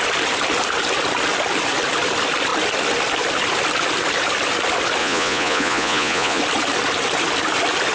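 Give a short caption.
Small waterfall spilling over a rock ledge into a shallow pool: steady splashing and trickling water.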